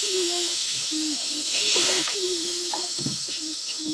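Noodles and vegetables sizzling in a hot iron kadai while being stirred and tossed with a metal ladle: a steady frying hiss with light scrapes and clicks of the ladle.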